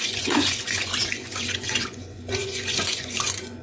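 A metal spoon stirring milk and flour in a glass bowl, with irregular light clinks and scrapes against the glass and a brief lull a little past halfway.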